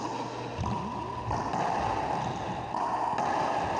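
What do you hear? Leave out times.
Racquetball play in an enclosed court.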